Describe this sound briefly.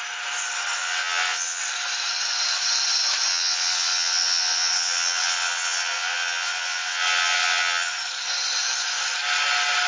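Vertical band saw running, its blade cutting through a thin aluminum plate as it is fed by hand: a steady hiss with a constant whine.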